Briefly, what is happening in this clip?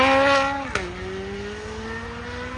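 Several cars accelerating hard in turn, among them a Mazda Miata's four-cylinder and a Nissan 350Z's V6. The engine pitch rises through each pull, with sudden drops at the upshifts.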